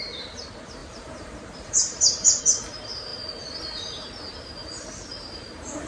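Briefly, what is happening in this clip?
Small forest birds chirping and twittering on and off throughout.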